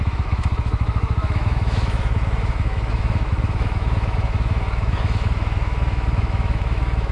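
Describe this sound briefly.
Bajaj Pulsar NS160's single-cylinder engine running steadily as the motorcycle rides over a rough dirt trail, with a few short clatters and scrapes.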